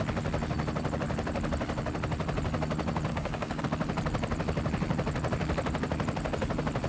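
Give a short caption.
Small quadcopter drone's propellers buzzing steadily, a rapid even pulsing with a constant pitch.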